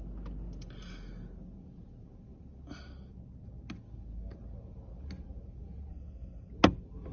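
Plastic suction-cup phone mount being pressed and worked onto a car dashboard: faint scattered clicks and handling noise, with one sharp click about six and a half seconds in as the mount is fixed in place.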